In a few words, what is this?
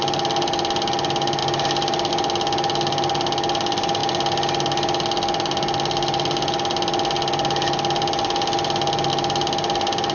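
machine hum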